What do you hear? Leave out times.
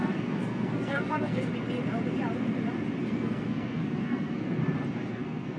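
A road milling machine and dump truck running.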